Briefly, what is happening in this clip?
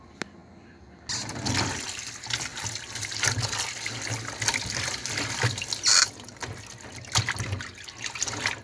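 Tap water running into a stainless-steel sink while a plastic tub is scrubbed with a sponge, with scattered knocks.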